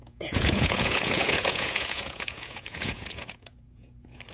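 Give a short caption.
Paper burger wrapper crinkling as it is handled, in two spells.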